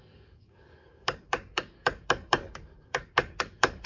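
A hammer tapping a flat chisel set against the lip of a broken thumb screw, trying to drive the screw round and out. The metallic taps start about one and a half seconds in and come quickly, about four a second, with a short pause midway.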